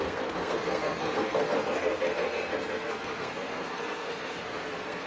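O gauge model freight train running past on three-rail track: wheels rumbling and clicking over the rails under a steady motor hum. It grows louder about one to two seconds in as the cars pass closest.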